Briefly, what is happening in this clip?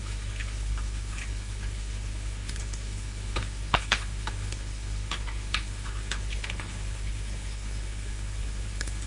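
Computer keyboard being typed on in short, irregular runs of keystrokes with pauses between them.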